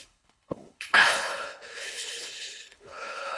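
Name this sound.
breathing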